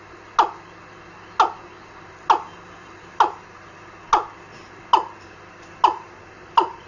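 Recorded fowl ('gà') call played as a bird-trapping lure: short notes, each sliding quickly down in pitch, repeated about once a second and coming faster near the end.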